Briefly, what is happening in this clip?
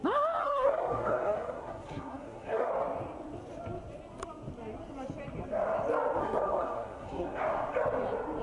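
A dog yips or barks in agility play.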